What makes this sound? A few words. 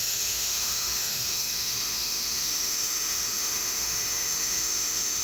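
fidget spinner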